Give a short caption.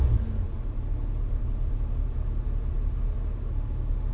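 1974 Plymouth Valiant engine idling steadily while it warms up after a long-dormant cold start, heard from inside the car.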